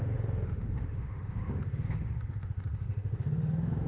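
A small motorbike running as it is ridden along, a steady low engine note with a few light clicks and rattles.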